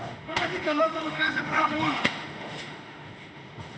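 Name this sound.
shouting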